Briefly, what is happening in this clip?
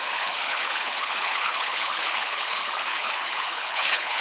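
Steady rush of muddy water flowing along a concrete drain.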